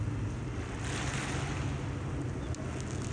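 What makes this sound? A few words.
sea waves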